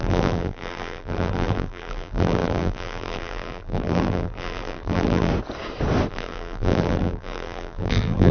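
A man breathing hard and fast, about one loud breath a second, from the strain of hauling a fallen motorcycle up out of shallow water.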